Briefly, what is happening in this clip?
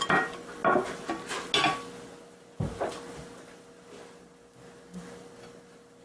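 Kitchenware clattering.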